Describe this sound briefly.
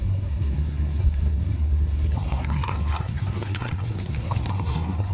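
Espresso machine running, its pump humming as coffee trickles into a cup.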